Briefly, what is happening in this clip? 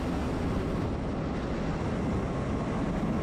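MV-22 Osprey tiltrotor's engines and proprotors running as a loud, steady rumble.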